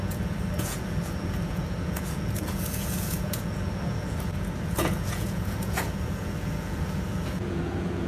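Gas stove burner running with a steady low rumble while a whole eggplant chars on the open flame, with scattered clicks and crackles from the charring skin and the tongs turning it. Near the end a faint steady hum comes in.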